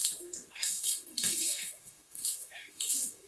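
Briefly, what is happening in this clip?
Wet, squishy eating sounds of a meal eaten by hand: fingers mixing and scooping fried rice and noodles on a steel plate, with chewing, in irregular short bursts.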